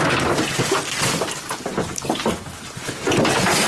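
Scraping and rustling of dirt, straw and loose boards on a barn floor, with scattered knocks, as debris is shifted and dogs nose through it; the sound is loudest in the first second and again near the end.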